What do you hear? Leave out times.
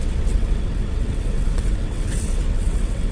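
Steady low rumble of a GAZ-A68R52 City minibus driving, heard from inside the cabin, with scattered brief rattles.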